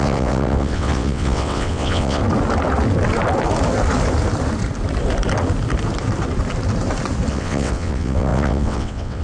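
Wind buffeting the microphone of a camera carried while skiing, over the hiss of skis sliding through fresh powder, which swells about three to four seconds in.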